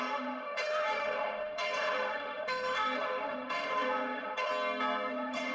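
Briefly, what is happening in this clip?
Several swinging church bells ringing together in a peal, recorded close up inside the belfry.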